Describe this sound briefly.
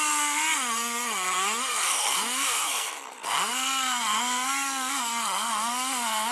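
Two-stroke chainsaw cutting into a thick tree trunk.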